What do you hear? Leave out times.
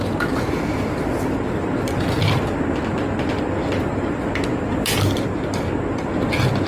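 Scattered small clicks and taps as the plastic and metal parts of a portable CD player are handled and worked with a small screwdriver, over a steady hiss.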